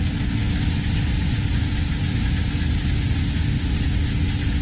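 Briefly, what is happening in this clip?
New Holland CR9090 tracked combine running steadily under load while harvesting corn with its 16-row corn head: a continuous engine and machine drone with a steady low hum.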